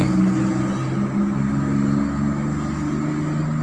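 A steady low engine hum with several held tones, running on evenly.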